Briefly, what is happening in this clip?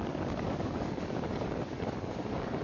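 Wind rushing over a microphone held out of a moving train's window, with the train's running noise beneath it, steady throughout.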